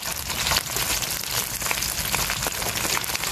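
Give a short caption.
Whole small snakeskin gourami deep-frying in hot oil in an aluminium wok, giving a steady, dense crackling sizzle.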